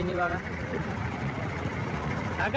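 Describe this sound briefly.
A motor vehicle engine idling steadily, with men's voices calling out several times over it.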